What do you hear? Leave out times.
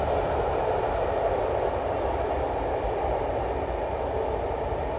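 SRT high-speed train, a KTX-Sancheon-type trainset, passing at speed without stopping.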